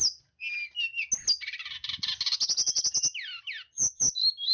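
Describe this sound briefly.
Male brown-chested jungle flycatcher singing a varied run of clear whistled notes and slurs.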